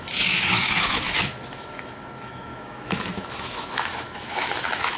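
Tear strip of a cardboard mailer being ripped open, a ripping sound lasting about a second near the start. Scattered crackling and rustling of the cardboard follow in the second half as the flap is bent open.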